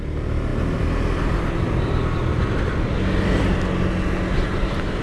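KTM Duke 250's single-cylinder engine running steadily under way, mixed with a rushing wind noise over the rider's microphone; a steady low engine tone comes in about halfway.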